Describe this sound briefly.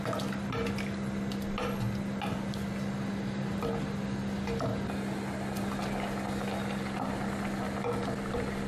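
Wooden spatula stirring whole mangoes in a clay pot of simmering curry, knocking sharply against the pot at irregular moments, over a steady bubbling simmer and a low steady hum.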